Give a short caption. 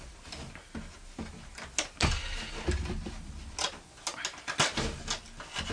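Hands opening a small cardboard box.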